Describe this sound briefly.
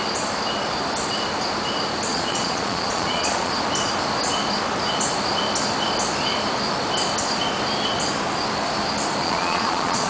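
Crickets chirping at dusk: a steady high trill.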